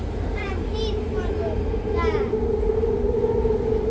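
London Underground train running through a tunnel, heard from inside the carriage: a steady low rumble under a steady hum that grows louder about halfway through.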